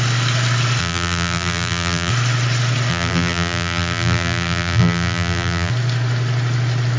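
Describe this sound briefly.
A steady low hum, like a running motor, over a soft even hiss.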